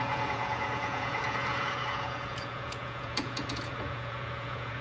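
Metal lathe running with a steady motor hum while a drill bit held in the tailstock is fed by hand into a nut spinning in the chuck. A few sharp clicks come about three and a half seconds in.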